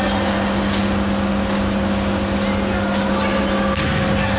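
Steady low hum and rumble filling a large sports hall, with a single sharp knock about four seconds in.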